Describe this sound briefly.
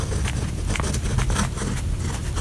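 Fountain pen's steel nib scratching faintly across a ruled legal pad in a quick run of small handwriting strokes.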